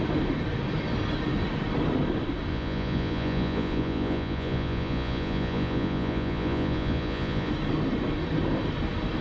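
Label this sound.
freight train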